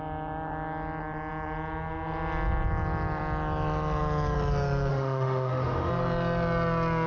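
Radio-controlled model warplanes flying overhead, among them 35cc gas-engined Spitfires: several engine drones at different pitches at once, louder from about two and a half seconds in, with the pitch sliding down as a plane passes.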